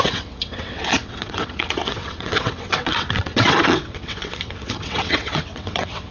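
Cardboard packaging handled by hand: a box flap lifted and an inner cardboard insert slid out, giving scattered rustles, scrapes and light taps, with a louder rustle about three and a half seconds in.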